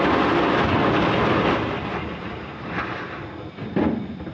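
Steam railway noise, a dense rush that fades away over the first two seconds, then a single sharp metallic bang about four seconds in.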